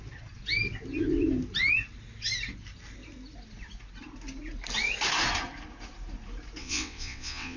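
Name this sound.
canary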